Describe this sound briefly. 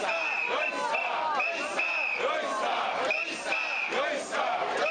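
A crowd of mikoshi bearers shouting and chanting together in a steady rhythm, loud and continuous, as they carry the shrine.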